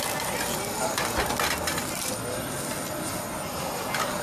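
Scallops in their shells sizzling on a wire grill, with a quick run of sharp clicks a little over a second in, as shells or tongs knock against the grill.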